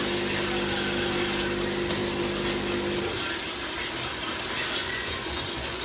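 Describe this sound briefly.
Onions and cherry tomatoes frying in a sauté pan: a steady sizzling hiss with small scattered pops.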